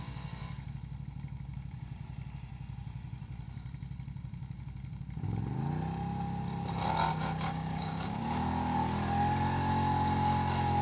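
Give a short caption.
ATV engine idling steadily.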